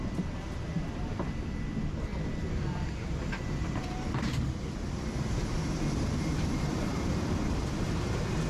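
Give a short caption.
Steady low rumble of wheeled suitcases and footsteps on the floor of an airport jet bridge.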